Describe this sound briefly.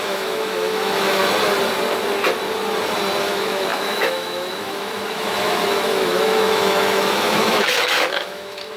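Upright vacuum cleaner running with its brushroll over a rug.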